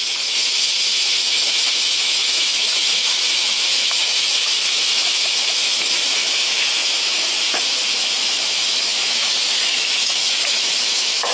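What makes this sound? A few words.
insects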